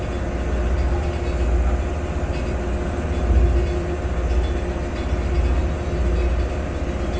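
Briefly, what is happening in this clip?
Engine of a Venice water bus (vaporetto) running underway.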